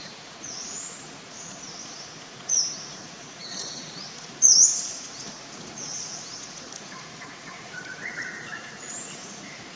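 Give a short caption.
Forest birds chirping: many short, high-pitched calls scattered throughout.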